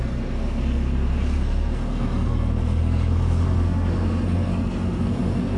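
Steady low rumble of a vehicle's engine and road noise, heard from inside the moving vehicle.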